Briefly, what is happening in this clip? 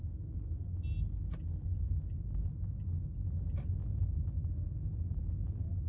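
Steady low road-and-engine rumble of a car driving, with a few faint high beeps and occasional clicks.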